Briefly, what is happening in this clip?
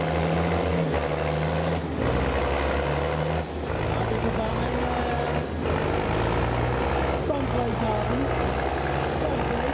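Nuffield Universal tractor's engine running loud and continuously under load while pulling the sled. Its pitch shifts up and down several times, with a few brief dips in loudness.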